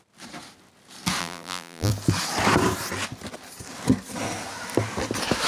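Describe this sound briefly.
Foam packing pieces being pulled and scraped out of a cardboard box.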